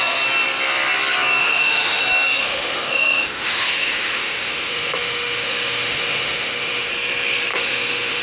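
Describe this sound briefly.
SawStop table saw running with dust collection on.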